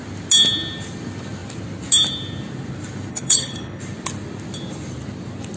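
Small stainless steel bowl clinking three times, about a second and a half apart, each with a brief ring, as bits of boiled-egg shell go into it, then a fainter tick.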